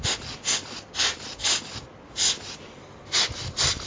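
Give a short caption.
Hand-squeezed rubber air blower puffing air in short sharp hisses, in quick runs of several puffs with brief pauses between, blowing dust off a camera UV filter.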